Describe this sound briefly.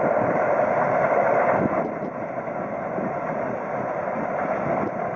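Southern Railway S15 class steam locomotive No. 825 working a passenger train, heard from afar as a continuous rushing of exhaust and running train.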